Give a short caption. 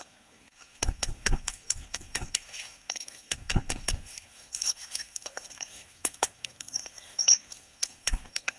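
Metal digging tool scraping, tapping and prying in gravelly rock and soil: sharp clicks, scrapes and crunches in irregular runs.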